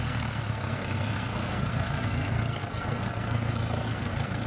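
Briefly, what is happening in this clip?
Piper J-3 Cub's engine and propeller running at low power as it taxis past.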